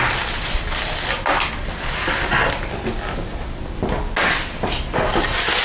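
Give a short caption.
A metal baking tray handled with a foil-wrapped lamb on it: three sharp knocks.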